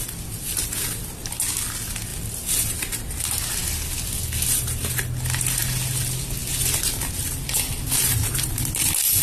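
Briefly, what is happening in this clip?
Slime being squished, kneaded and stretched by hand, giving a continual stream of small sticky crackles and pops, denser and louder in places.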